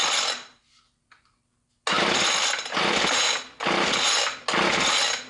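Jonsered GT21L string trimmer's small two-stroke engine being pull-started by its recoil cord, five pulls in all: one, a short pause, then four in quick succession. It does not settle into running. These are first start attempts after new fuel lines and pickup, on fresh 40:1 mix, with the old carburettor diaphragm left in.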